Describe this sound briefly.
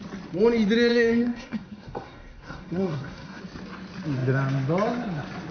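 Milk squirting from a cow's teats into a part-filled metal pail during hand-milking, under quieter men's voices talking nearby.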